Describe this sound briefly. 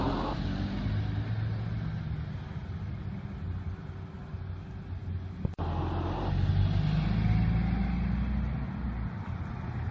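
Car engine hum and road noise from a moving car, the engine pitch rising and falling as it drives.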